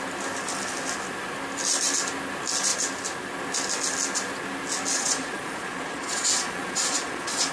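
Vintage A.J. Jordan straight razor shaving the neck, its blade rasping through beard stubble in a series of short strokes that start about one and a half seconds in.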